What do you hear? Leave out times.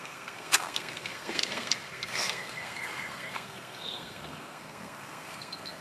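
Outdoor background noise with birds chirping in short high notes.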